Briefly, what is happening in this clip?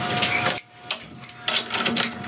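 Milling machine drilling copper bolster stock: a dense, irregular clatter of clicks and knocks over a low machine hum.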